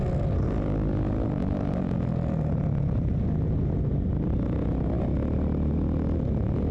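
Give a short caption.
KTM 450 SMR supermoto's single-cylinder four-stroke engine, heard from the rider's helmet.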